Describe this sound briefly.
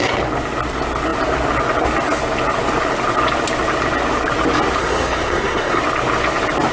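Pot of lima beans and ham hocks boiling, with a steady bubbling and small pops.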